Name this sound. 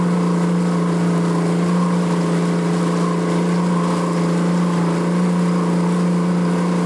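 boat engine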